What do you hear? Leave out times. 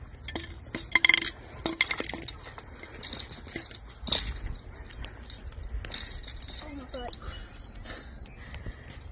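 Steady hum of a camera drone's motors and propellers, its pitch shifting in steps as it flies.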